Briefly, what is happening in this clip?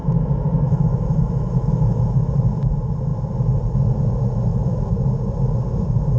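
Steady wind rush buffeting the microphone of a bike-mounted camera during a fast road-bike descent, mostly a deep rumble with little high hiss.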